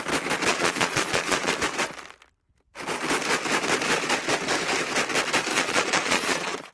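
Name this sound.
jug of rocks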